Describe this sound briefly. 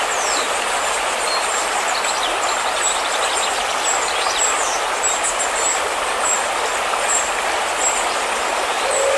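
A shallow stream running over stones, with scattered high chirps of birds or insects.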